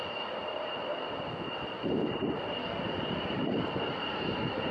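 F-16 fighter jet engine heard at a distance as the jet climbs away after takeoff. It is a steady rumbling jet noise with a thin high tone above it, surging louder about two seconds in and again near the end.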